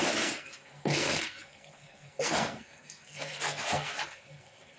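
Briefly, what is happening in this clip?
Shovel scraping, turning and slapping wet concrete that is being mixed by hand on the floor.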